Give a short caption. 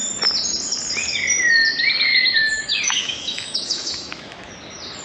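Songbirds singing, several at once: a continuous chorus of high chirps, rapid trills and short whistled phrases, some falling in pitch.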